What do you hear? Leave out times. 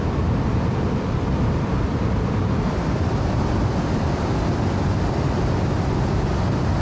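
Steady rush of a river running over rocky rapids.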